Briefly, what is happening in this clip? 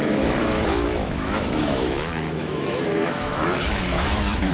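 Motocross dirt bike engines at high throttle, their pitch climbing and dropping back again and again as the riders open and close the throttle.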